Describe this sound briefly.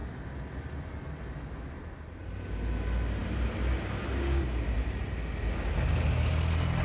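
Road traffic with articulated city buses driving past close by: a steady low engine drone and tyre noise that swells as each bus passes.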